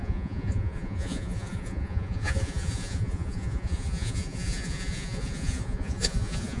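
Steady low hum of a car cabin, typical of an idling engine, with close-up chewing and a few short clicks.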